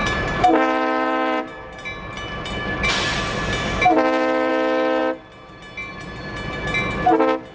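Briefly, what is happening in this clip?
Grade-crossing bell ringing rapidly over the low rumble of an approaching diesel freight train.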